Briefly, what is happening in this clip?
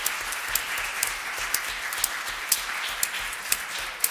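Audience applauding, with single sharp claps standing out.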